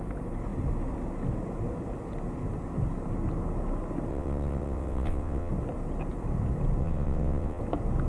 contact microphones placed on a wooden beam of abandoned warehouse